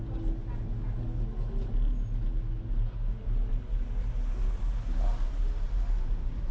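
Steady low rumble of a bicycle ride: wind buffeting the action camera's microphone over the hum of tyres rolling on asphalt, with faint voices of pedestrians in the background.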